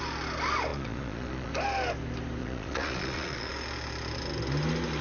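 Electric winch motor running under load, reeling in its line to pull an off-road Jeep through deep mud, with the Jeep's engine running underneath.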